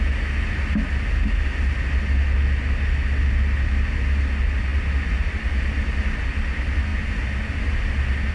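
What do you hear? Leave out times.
Steady rushing of a cruise ship's wake and wind at the stern, with a low rumble that rises and falls.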